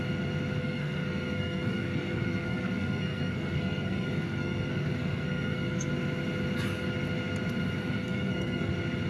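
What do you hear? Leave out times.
A Boeing 737-800's CFM56-7B jet engines idling, heard from inside the cabin: a steady low hum with several steady whining tones above it, unchanging throughout.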